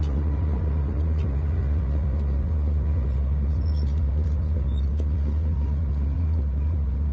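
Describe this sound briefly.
Heavy diesel engine of earthmoving machinery running loud and steady.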